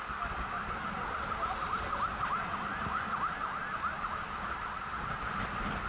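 Wind rumbling on the microphone of a camera riding on a bicycle, with a steady stream of short high squeaks that fall in pitch.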